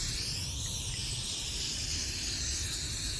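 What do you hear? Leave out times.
Aerosol spray-paint can spraying in long continuous hissing passes, the hiss wavering in pitch as the can moves over the wall.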